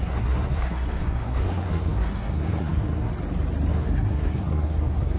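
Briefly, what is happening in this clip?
Small wooden motorboat's engine running steadily at low speed, a continuous low rumble, with water rushing and splashing along the hull.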